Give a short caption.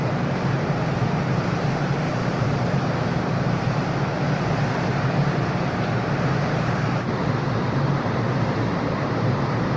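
Steady low drone of the car ferry Rokko's engines, with an even hiss of wind and water over it.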